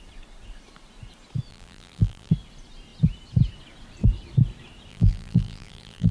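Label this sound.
rifle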